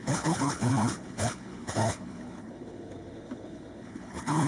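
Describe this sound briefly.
Chainsaw revving in short, uneven bursts whose pitch rises and falls.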